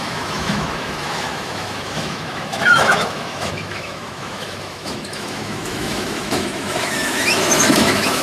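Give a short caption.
A motor vehicle running, with a few brief squeals along the way.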